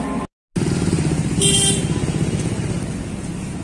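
Busy street traffic with a motorcycle engine running close by, its rapid pulsing the loudest sound. A short horn beep comes about one and a half seconds in. The sound cuts out for a moment near the start.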